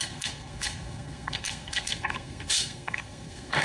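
Small plastic pump spray bottle misting water, a quick, irregular series of faint short spritzes, with a louder one near the end.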